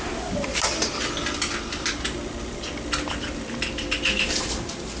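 Light, irregular clicking and tapping of small objects being handled, with one sharper click a little under a second in.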